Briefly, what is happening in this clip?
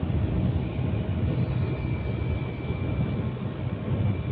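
Steady wind rush on the microphone mixed with a motorbike engine running at cruising speed while riding along a road.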